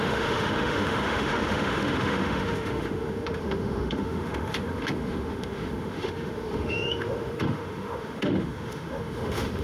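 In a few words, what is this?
car engine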